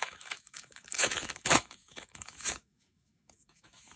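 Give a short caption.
Crinkling, tearing rustle of Magic.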